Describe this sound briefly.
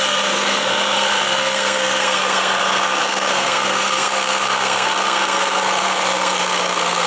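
Diesel garden tractor engine working steadily under load as it drags a weight sled over dirt.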